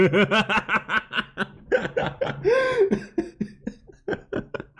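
A man laughing hard in a long run of rapid 'ha' bursts, strongest in the first three seconds and tailing off into shorter, weaker pulses near the end.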